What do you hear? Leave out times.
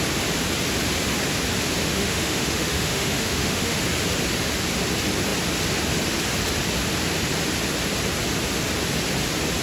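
Steady rush of a large waterfall pouring down a broad rock face into the river pool below.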